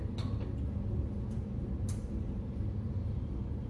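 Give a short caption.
Sharp metal and ceramic clinks and knocks as an espresso machine's portafilter and cups are handled, about half a dozen spaced-out clicks over a steady low rumble.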